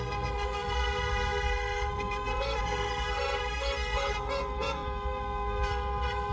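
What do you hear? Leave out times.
Several car horns held down at once in celebratory honking, a loud steady blare.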